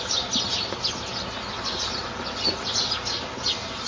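Small birds chirping, a faint steady run of short high chirps, about three a second.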